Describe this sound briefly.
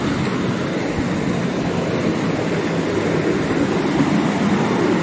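Waterfall rushing.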